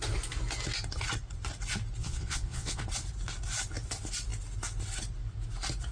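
Freshly opened Pokémon trading cards being flipped through by hand, each card sliding off the stack with a faint papery flick, in irregular succession over a low steady hum.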